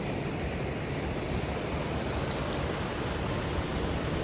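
Steady rush of surf along a sandy beach.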